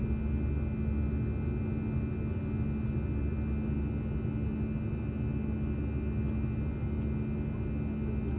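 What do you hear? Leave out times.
Airbus A320-214's CFM56-5B jet engines heard inside the passenger cabin: a steady loud drone with a low rumble and constant whining tones, unchanging throughout.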